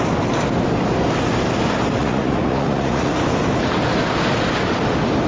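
Steady wash of sea waves and wind, with wind rumbling on the microphone.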